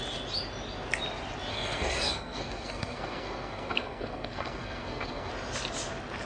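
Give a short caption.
Eating rice with the hand: fingers mixing wet rice and egg curry and scraping against the plate, with many small clicks and chewing sounds over a steady low hum.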